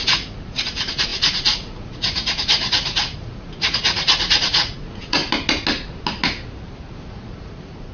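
Lemon rind being zested on a small handheld metal grater: three runs of quick, rasping strokes, followed by a few sharp clicks.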